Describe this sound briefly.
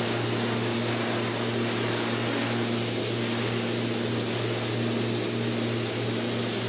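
Air-fed paint spray gun hissing steadily as clear coat is sprayed, the hiss dipping briefly now and then as the trigger is eased, over a steady low hum.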